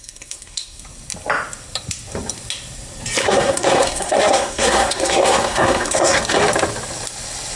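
Hot oil sizzling and crackling in a pot of frying tempering (mustard seeds, chana dal and curry leaves), with a spoon stirring and clinking against the pot. Scattered clicks at first, then a much louder, dense crackle from about three seconds in.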